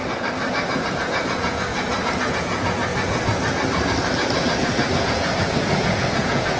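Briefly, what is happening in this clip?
OO gauge model trains running on the track.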